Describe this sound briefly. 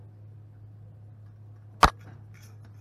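A stainless steel salad bowl knocks sharply while salad is tossed and lifted out by hand.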